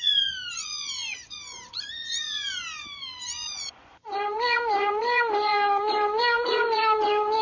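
Kittens mewing: a string of high, overlapping mews sweeping up and down in pitch, then after a short break, a long wavering cry held for about three and a half seconds.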